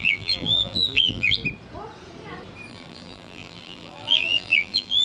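Oriental magpie-robin singing: two bursts of quick chirps and whistled, sweeping notes, with a pause of about two and a half seconds between them.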